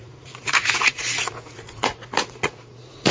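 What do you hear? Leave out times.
Plastic VHS cassette sleeves and DVD cases being handled: picked up, turned over and set down, with irregular sharp clicks and knocks of plastic and short bursts of rustling. A faint steady low hum runs underneath.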